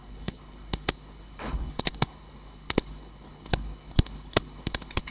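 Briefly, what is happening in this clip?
Computer mouse button clicking: about twenty sharp clicks, many in quick pairs.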